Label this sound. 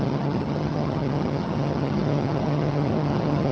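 rushing noise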